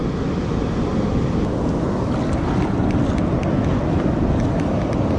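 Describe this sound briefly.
Steady wash of ocean surf with wind rumbling on the microphone, the mix changing abruptly a few times.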